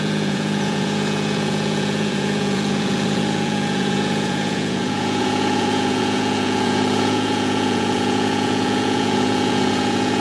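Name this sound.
tractor engine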